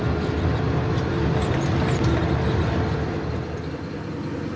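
Diesel engine of a coal-hauling dump truck running steadily as it drives along a haul road, heard from inside the cab, easing off slightly near the end.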